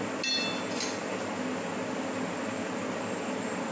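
Jalebis sizzling steadily in a pan of hot frying oil. About half a second in, metal tongs clink against the cookware with a short ringing tone, and there is a lighter tap about a second in.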